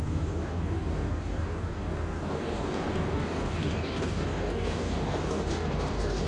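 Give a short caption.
Ferry's engines running with a steady low drone.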